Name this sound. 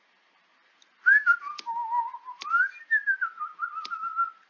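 whistling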